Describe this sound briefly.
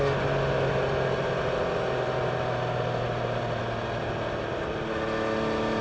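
Yamaha Tracer 900's inline three-cylinder engine through a Scorpion exhaust, pulling hard with the revs climbing.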